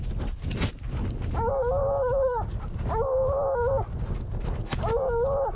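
A trailing hound baying three long, drawn-out calls while running on a deer's track, the calls loud and close to its collar. Quick rustling and thumping from its running feet and the brush fill the gaps between calls.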